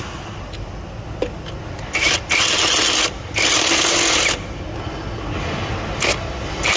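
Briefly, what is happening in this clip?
KONSUN KX73001 21V cordless impact wrench firing in a series of short bursts.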